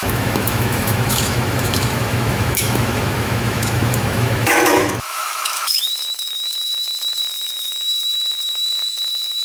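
Tabletop blender grinding broken-up laptop circuit boards into powder: a loud, low grinding noise for about five seconds, then after a brief drop a steady high motor whine that rises in about six seconds in and falls away at the end as the motor spins down.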